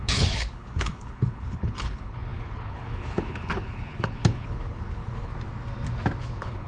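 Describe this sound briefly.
Irregular clicks, clatter and small metal rattles as battery terminal studs and their hardware are handled and fitted into a plastic battery case's lid, over a steady low hum.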